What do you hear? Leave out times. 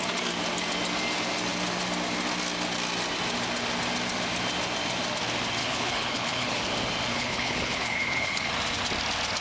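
Tractor engines running under load with a trailed precision-chop forage harvester picking up and chopping grass, a steady, dense machinery din.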